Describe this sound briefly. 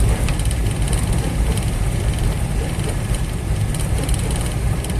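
Steady low rumble of a camper van's engine and tyres heard inside the cab while driving on a wet road.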